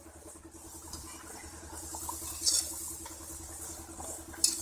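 Sattu-stuffed kachoris sizzling steadily in hot oil in a kadhai, with the wire skimmer scraping against the pan twice, a little before two and a half seconds in and near the end.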